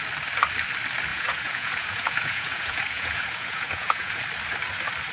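Steady rain, a faint even hiss with scattered drips ticking through it.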